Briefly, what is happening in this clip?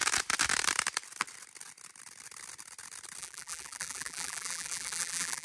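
Firework ground fountain spraying sparks, a loud hiss thick with fast crackling.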